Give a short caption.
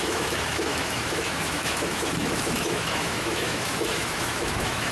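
Rain pattering steadily on a metal roof, a dense even hiss dotted with many small taps.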